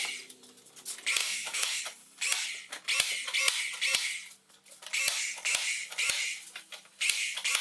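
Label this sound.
nail gun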